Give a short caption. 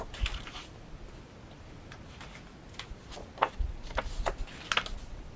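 Kraft cardstock flaps being folded along their score lines, creased with a bone folder and shuffled together: faint paper rustling, sliding and light taps.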